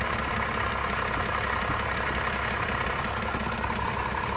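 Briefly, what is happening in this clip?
1989 first-generation Cummins 12-valve 5.9 L inline-six turbo diesel idling steadily while warming up after a cold start.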